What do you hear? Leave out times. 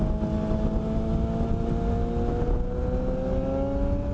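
Kawasaki ZRX1100 inline-four engine pulling hard at highway speed.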